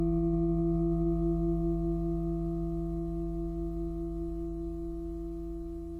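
Gamelan metal instruments ringing on and fading out at the close of a piece. Several tones are held together, and one of them wavers in a quick pulse that slows as the sound dies away.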